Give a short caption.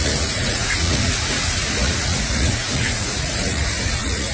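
Steady rushing noise with an uneven low rumble, typical of wind on the microphone outdoors.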